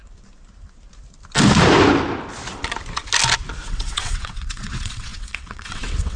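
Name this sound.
shotgun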